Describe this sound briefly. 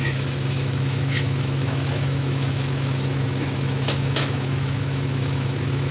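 Parathas cooking on hot iron tawas: soft sizzling over a steady low hum, with a few sharp utensil clinks against the pans and bowl.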